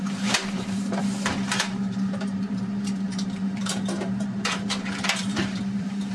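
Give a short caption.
Airbus A320 cockpit evacuation alarm, set off by the evacuation command.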